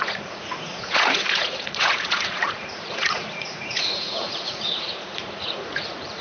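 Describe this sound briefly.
Small water sounds at a kayak, light sloshing and trickling, with scattered clicks and knocks through the quiet.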